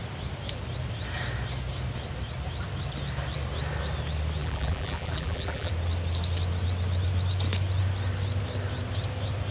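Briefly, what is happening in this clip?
Open-air ambience over rice fields: a steady low wind rumble on the microphone, with faint insect chirping and a few soft clicks.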